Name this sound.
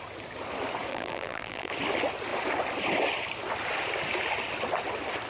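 waves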